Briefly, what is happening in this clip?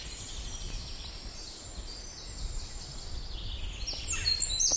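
Outdoor ambience of a steady low rumble and hiss, with birds chirping.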